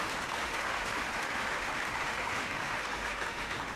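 A large crowd applauding with hand claps: a dense, steady patter of many claps that begins to die down near the end.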